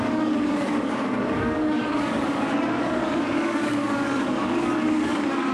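Legend race cars' Yamaha motorcycle engines running at racing speed around a short oval, a steady engine drone.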